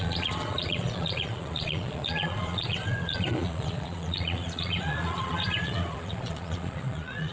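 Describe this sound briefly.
Birds calling.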